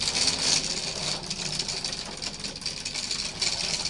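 UGears wooden tram model, rubber-band-powered, running along its wooden rack rail. Its wooden gears and mechanism give a fast, steady clatter.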